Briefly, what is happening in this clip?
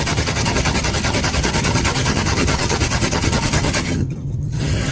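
Small aluminium grill scrubbed back and forth on a Scotch-Brite abrasive pad, a scratchy scrubbing hiss, to clean the dull raw aluminium.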